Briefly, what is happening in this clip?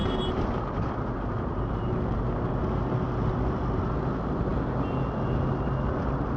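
Steady engine and road noise heard from a vehicle moving along a busy city road, with a heavy low rumble.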